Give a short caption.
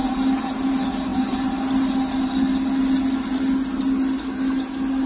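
Metal lathe running slowly.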